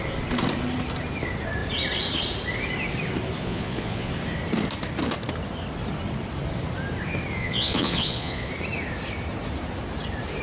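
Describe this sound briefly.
Potatoes being handled and dropped onto a heap: a few scattered knocks.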